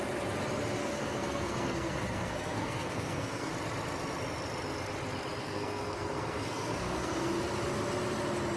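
Sand dredge's diesel engine running steadily at high throttle, driving the pump while it moves only water, not yet loaded with sand.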